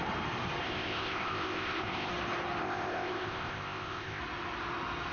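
Claas Jaguar 970 forage harvester, its MAN V8 engine working under load while it chops maize, a steady dense drone with a constant whine held over it.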